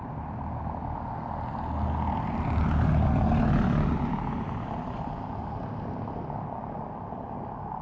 Marine Dr, Scarborough, UK - vehicles on a cobbled road ...
vehicles on a cobbled road ... traffic on Marine Drive Scarborough ... open lavalier mics clipped to a sandwich box ... bird calls from herring gulls ... after a ten minutes a peregrine falcon parked in the cliffs above the road and was distantly vocal for some time ... occasional voices and joggers passing by ...